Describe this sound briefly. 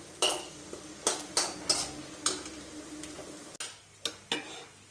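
A steel spoon stirring and scraping cashews and coconut pieces frying in ghee in a metal kadai.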